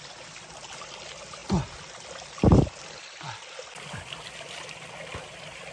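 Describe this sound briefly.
Water pouring steadily from a metal spout and splashing over hands. A few short low bumps stand out.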